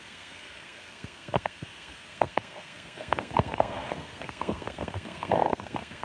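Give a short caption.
Raccoons feeding on spilled birdseed.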